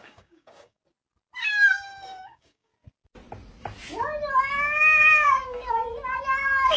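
A domestic cat meowing twice: a short meow about one and a half seconds in, then a long, drawn-out meow that rises and falls in pitch from about three and a half seconds in until near the end.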